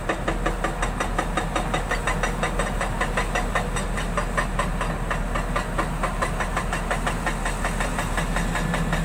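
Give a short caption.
Volvo crawler excavator's diesel engine running steadily as the machine swings and works its hydraulics.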